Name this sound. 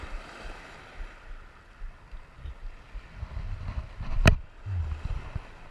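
waves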